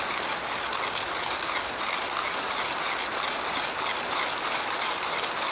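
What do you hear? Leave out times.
Hand-cranked coffee mill with ceramic burrs grinding coffee beans.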